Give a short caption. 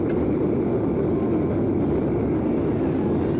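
Dual-sport motorcycle riding on a gravel track: the engine running under heavy wind buffeting on the camera microphone.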